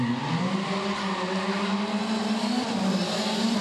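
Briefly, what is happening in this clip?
Škoda Fabia rally car's engine: revs drop early.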